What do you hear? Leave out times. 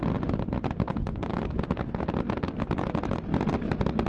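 Fireworks display at full intensity: a dense, unbroken string of bangs and crackles as many rising comets and bursting shells go off together.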